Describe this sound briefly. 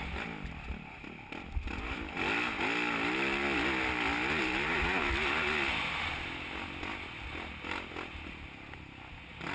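Motocross dirt bike engine revving hard.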